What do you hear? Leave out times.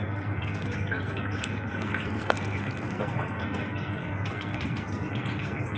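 Aquarium water trickling and dripping steadily with small crackling drips, over a low steady pump hum.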